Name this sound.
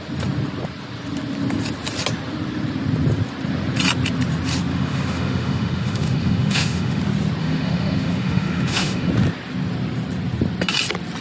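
shovel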